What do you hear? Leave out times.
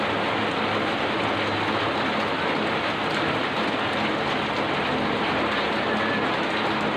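Heavy rain falling steadily, a dense even hiss with many scattered sharp drop impacts.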